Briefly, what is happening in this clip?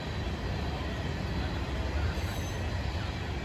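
Loaded freight cars (tank cars and covered hoppers) rolling past: a steady, loud rumble of steel wheels on rail with a faint high squeal of the wheels above it.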